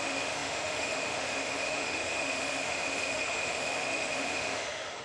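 Electric hand blender motor running steadily with a high whine on its chopper bowl attachment, blending tofu with water into soy broth; it winds down and stops near the end.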